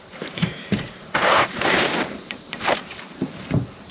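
A person moving and handling things: a short scuffing rustle about a third of the way in, then two or three sharp clicks in quick succession just past the middle.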